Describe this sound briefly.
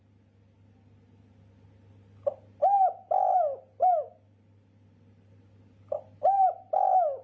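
Spotted dove cooing in the single-'kuk' call style.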